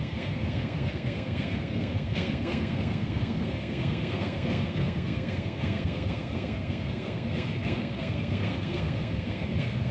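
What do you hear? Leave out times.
Train running across a steel truss bridge, heard from inside a carriage: a steady rumble of wheels on rail with a few faint clacks.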